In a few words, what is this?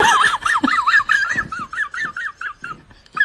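laughter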